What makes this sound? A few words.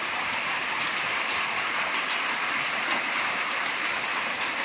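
rain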